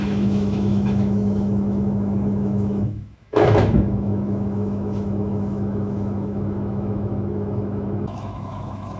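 Midea front-loading washing machine's drain pump humming steadily as it pumps out the rinse water. It cuts off about two and a half seconds in and starts again half a second later. Near the end the hum gives way to a quieter hiss of water running in as the machine refills.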